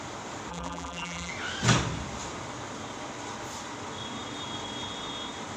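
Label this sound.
microphone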